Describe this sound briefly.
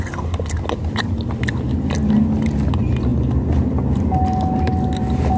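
Crisp crunching bites and chewing of dried banana chips close to the microphone, over the low rumble of a car's cabin.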